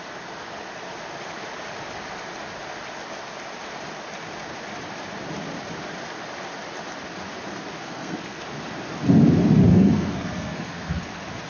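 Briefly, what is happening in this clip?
Thunderstorm: steady rain throughout.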